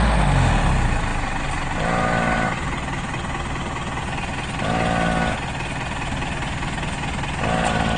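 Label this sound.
car engine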